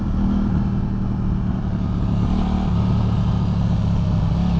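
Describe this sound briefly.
KTM 790 Duke parallel-twin engine through an Arrow Pro-Race exhaust, heard while riding. The revs climb and drop back again and again as the rider works the throttle through the bends.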